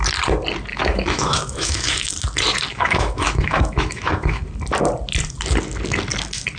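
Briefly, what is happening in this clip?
Close-miked crunching and chewing of crispy honey-glazed Kyochon Honey Combo fried chicken.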